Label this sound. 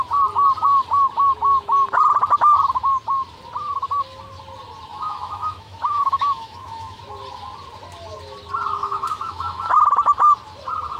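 zebra dove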